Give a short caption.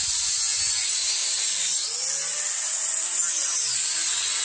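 Handheld electric orbital sander with a round sanding disc running against a wooden pillar, taking the weathered black surface off the wood. It runs loud in two long spells.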